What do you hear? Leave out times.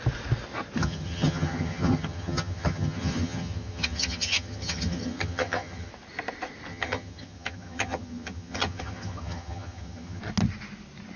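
Keys jangling and clicking at the ignition of a 1999 Renault Mégane.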